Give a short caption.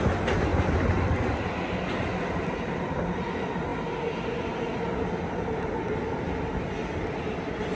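2023 Kawasaki R211A subway car running at speed on an express run, a steady noise of wheels on rail and traction motors.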